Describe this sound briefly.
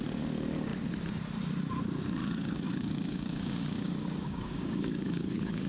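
Racing kart's engine heard from on board at racing speed, its pitch shifting with the throttle through the corners.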